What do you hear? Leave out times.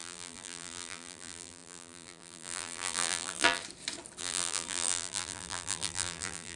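Padded bubble mailer crinkling and rustling as it is handled and unpacked.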